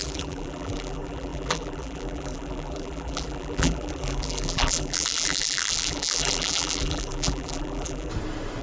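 Trading card pack wrappers crinkling and tearing open, with rustles and a few sharp clicks as the cards are handled; the loudest crinkling comes about five to six seconds in.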